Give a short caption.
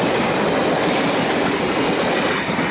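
NSW 47 class diesel locomotive 4708 hauling a heritage passenger train, growing louder as it approaches.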